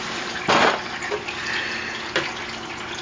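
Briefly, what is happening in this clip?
Aquarium water trickling and dripping over a faint steady hum.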